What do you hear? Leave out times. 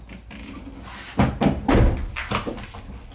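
Several heavy knocks and thumps on a Sprinter van's body as the trim pieces are hooked and pressed onto their clips.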